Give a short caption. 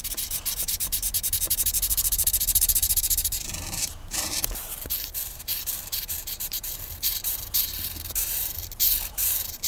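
Coloring in on a paper coloring page: a coloring tool scratching across paper in fast back-and-forth strokes, stopping briefly a few times.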